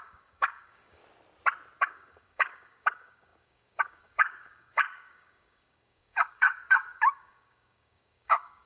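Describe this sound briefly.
Wild turkey calling.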